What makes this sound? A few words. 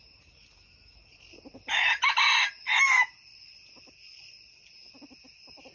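rooster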